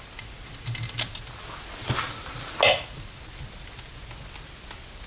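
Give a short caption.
Small, irregular metallic clicks and scrapes of a socket wrench and the relief valve cap on a cast-iron Farmall Super M hydraulic Lift-All control housing, as the cap is pushed in against a stiff spring and started on its threads.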